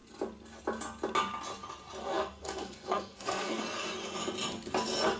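Honda CX500 drive shaft being worked into the swing arm from the front: metal scraping and rubbing, broken by a series of sharp clinks and knocks.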